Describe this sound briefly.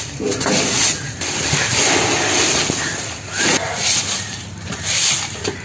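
Homemade garden broom sweeping dry leaves across a concrete floor.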